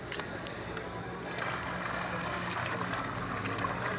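Piranhas thrashing and splashing at the water surface around a hooked fishing line. The splashing builds from about one and a half seconds in and grows louder toward the end, over a steady low hum.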